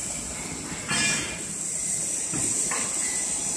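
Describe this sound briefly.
Factory workshop noise: a steady hiss with a few knocks.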